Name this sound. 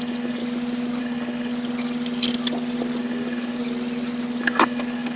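metal tools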